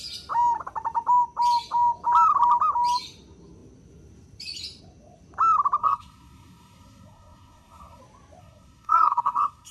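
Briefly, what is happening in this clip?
Zebra doves (local perkutut) cooing.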